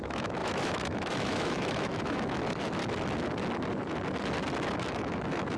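Rough surf breaking and washing up a sand beach under a high-wave advisory, with wind buffeting the microphone: a loud, steady rush of noise.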